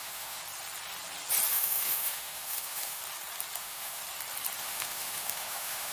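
Drumstick leaves sizzling in a hot oiled pan while water is sprinkled over them by hand, giving a steady hiss with a louder burst of hissing and pattering about one and a half seconds in.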